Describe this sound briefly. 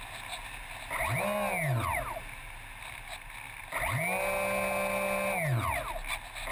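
RC model airplane motor, heard close from on board, running steadily at high throttle.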